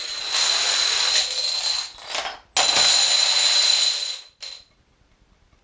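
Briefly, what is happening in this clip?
Dominoes toppling in a chain.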